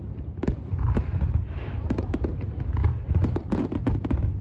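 Fireworks display: many shells bursting overhead in quick succession, sharp bangs and crackling over a continuous low rumble.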